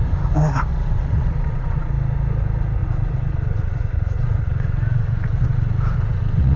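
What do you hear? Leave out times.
Benelli TNT25's single-cylinder engine running as the motorcycle is ridden, under a heavy low rumble.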